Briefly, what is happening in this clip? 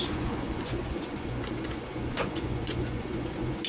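Scattered clicks and metallic clinks of hand tools and metal parts being handled, coming in clusters with short pauses between, over a faint steady hum.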